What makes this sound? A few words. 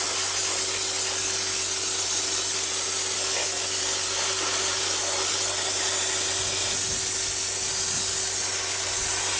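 pressure washer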